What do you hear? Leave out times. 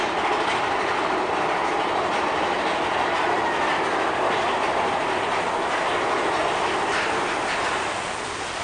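Big Thunder Mountain Railroad mine-train roller coaster rolling along its track.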